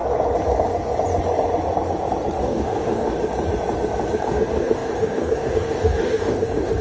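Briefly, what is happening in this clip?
Radio-controlled model Hino 500 truck running as it hauls a loaded semi-trailer: a steady rattling mechanical noise.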